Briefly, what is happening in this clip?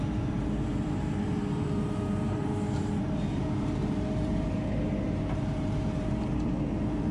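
ASV RT-40 compact track loader's diesel engine running steadily while the machine drives and grades sand, heard from inside the open cab: a constant low rumble with several steady held tones and no break.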